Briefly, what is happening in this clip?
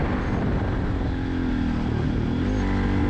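Bajaj Pulsar NS200's single-cylinder engine pulling uphill under load, its pitch climbing under throttle and dropping back, again and again through the ride.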